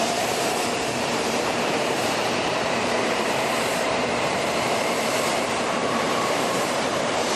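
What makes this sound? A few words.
train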